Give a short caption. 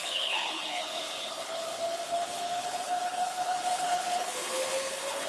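Keihan 9000-series electric train pulling out of the station. Its VVVF inverter motors whine in tones that rise, drop back and rise again as it accelerates, over steady wheel-on-rail rolling noise.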